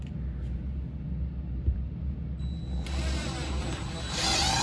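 DeWalt 20V cordless drill driving a screw up through OSB roof decking. The motor whine starts about three seconds in and grows louder about a second later, its pitch wavering as the screw bites.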